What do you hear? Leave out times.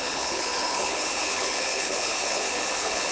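Abrasive chop saw running steadily while a metal rod, spun in a drill, is ground against the side of its wheel to sharpen it to a point: a steady whir with a grinding hiss.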